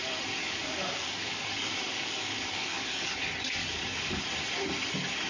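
A steady, even hiss with one light click about three and a half seconds in.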